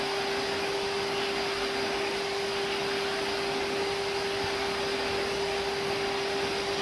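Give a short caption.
Numatic George wet-and-dry vacuum running steadily, its motor whine holding one constant pitch over the rush of the suction air, as its floor tool is worked over artificial grass.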